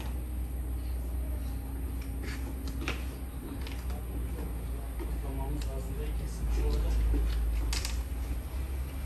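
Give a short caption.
Hand tiling work: a metal trowel scraping and clinking against the adhesive bucket and the tiles, with sharp knocks spread through, over a steady low rumble.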